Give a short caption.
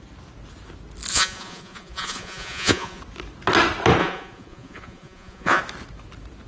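Plastic toy cake-slice cases being pried open.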